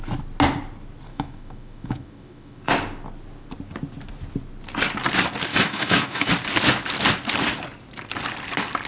Sound effects > Objects / House appliances
Plastic bottle small amount of water, open close cap,pickup, shake light/medium/hard, slide, squeeze
Opening plastic bottle cap, shaking it medium/light/hard, delayed shake, spinning lower half, squeeze, sliding on fabric(mousepad). Recorded from 10-30cm away from the microphone(slide motion) with a XLR MV7.
bottle, pickup, plastic, plastic-bottle, shake, slide, water